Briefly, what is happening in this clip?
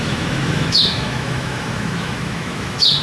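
Sparrow chirping.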